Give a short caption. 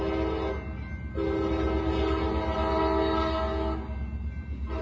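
CSX diesel locomotive's air horn sounding a series of long blasts with short gaps between them, over the low rumble of the engine. It grows louder as the train approaches and passes close by.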